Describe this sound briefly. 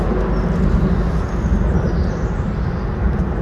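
Steady low outdoor rumble filling the air.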